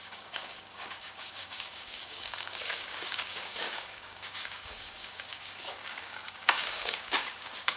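Wet, soapy car bodywork being scrubbed by hand with car-wash shampoo: a run of short rubbing strokes, with two louder ones near the end.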